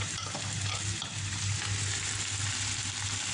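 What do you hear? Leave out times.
Chopped onions and wild greens sizzling steadily in a frying pan as they are sautéed, with a few scrapes and knocks of a utensil stirring them.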